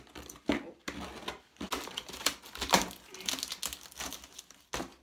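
Packing tape on a cardboard box being slit open and the cardboard flaps pulled back, with the plastic bag inside crinkling: an irregular run of sharp scrapes, rustles and crackles.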